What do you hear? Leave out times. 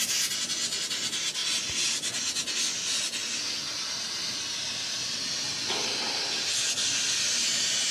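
3 kW fiber laser cutting machine cutting steel sheet: a steady, loud hiss from the cutting head's gas jet as it burns through the metal.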